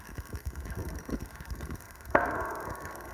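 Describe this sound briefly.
A horse's hooves thudding irregularly on a sand arena surface as it trots.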